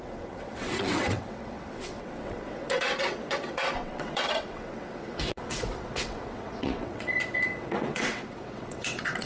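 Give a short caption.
Kitchen work sounds: scattered clicks and knocks and a short beep.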